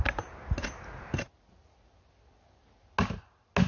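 Small hatchet chopping wood. First come a few light cuts into a log. After a pause there are three sharp, hard chops, about half a second apart, into a branch resting on a stump.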